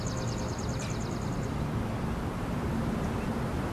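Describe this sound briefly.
Steady outdoor ambience of wind and distant low rumble.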